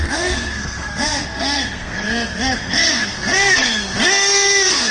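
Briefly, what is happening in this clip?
HPI Savage 25 nitro RC monster truck's small glow-fuel engine revving up and down again and again as it is driven.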